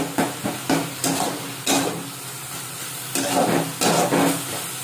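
A metal spatula scraping and knocking against a metal kadai as onion and ginger-garlic paste masala is stirred and fried, over a low sizzle. The strokes are irregular, with a short lull midway. The paste is being fried down until its water cooks off.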